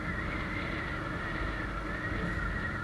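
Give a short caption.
Steady rumble of a vehicle riding along a street, with a steady mid-pitched whine over it.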